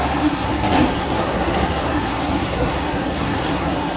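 A steady low mechanical rumble with a constant hum, and a single short knock about a second in.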